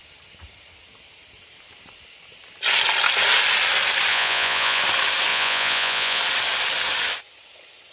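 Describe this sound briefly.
Oil sizzling and crackling in a wok.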